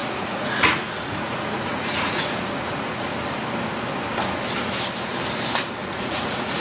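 Light taps and rubbing as thin wood sheets, strips and a foam block are handled and laid against each other on a workbench. The sharpest tap comes about half a second in and another about five and a half seconds in, over a steady background hiss.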